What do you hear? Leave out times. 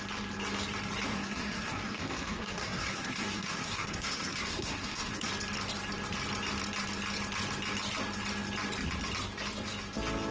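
Mechanical automaton running: a dense, rapid clicking and rattling of its moving parts over a steady low hum.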